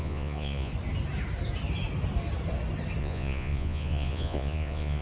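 Birds chirping and calling here and there among trees, faint, over a steady low rumble of outdoor background noise.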